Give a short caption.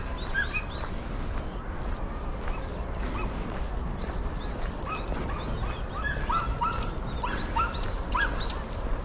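Short, high-pitched animal calls repeated in quick runs.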